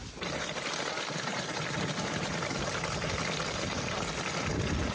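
Steady rush of running water from a volcanic thermal stream, with a burst of low rumble near the end.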